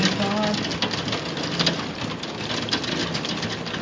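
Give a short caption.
Heavy rain pouring down steadily, a dense, even rush of countless drops striking surfaces.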